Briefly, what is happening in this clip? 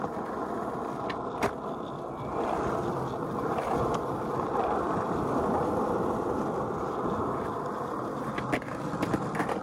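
Skateboard wheels rolling on a concrete path in a continuous rumble, with sharp clacks scattered throughout as the board's tail pops and the board lands and hits the concrete ledges.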